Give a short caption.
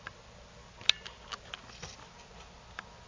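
A tamandua's claws scratching and clicking on a carpeted cat tree as it climbs: faint scrabbling and scattered sharp clicks.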